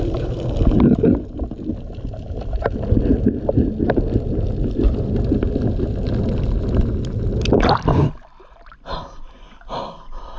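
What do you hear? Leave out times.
Underwater sound on a spearfisher's diving camera: water rushing and gurgling against the housing, with scattered sharp clicks and several louder gurgling surges.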